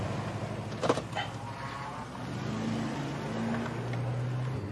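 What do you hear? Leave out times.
A car engine running steadily.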